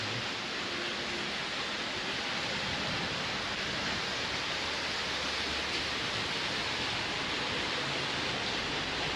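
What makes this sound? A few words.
rushing noise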